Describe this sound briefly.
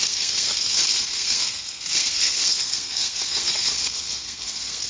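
Plastic bag rustling and crinkling in uneven spells as hands rummage through it.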